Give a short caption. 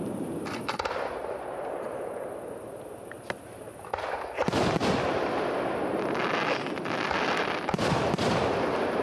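Aerial firework shells bursting one after another.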